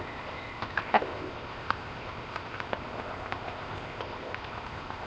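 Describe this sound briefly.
Steady rain falling on floodwater, with scattered sharp taps of single drops landing close by.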